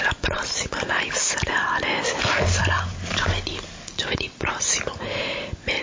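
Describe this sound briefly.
Silicone scrubber glove with rubber bristles rubbed against the microphone grille.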